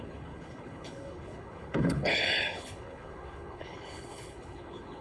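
A sudden knock about two seconds in, followed at once by a loud breathy gasp lasting under a second: a man coming up for air after chugging a bottle of beer.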